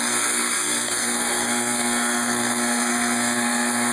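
Steady hum of a running homemade fusor rig: its vacuum pumps and high-voltage supply, a constant low tone over an even hiss.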